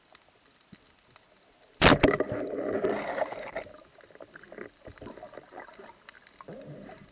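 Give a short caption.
Underwater sound picked up by a diving camera: water movement with scattered muffled knocks and clicks.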